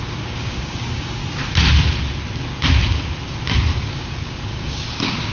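Volleyball being struck and bouncing in a large gymnasium: a sharp smack about one and a half seconds in, the loudest sound, then two softer thuds about a second apart, each with a short hall echo.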